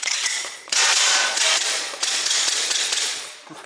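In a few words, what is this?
gel blaster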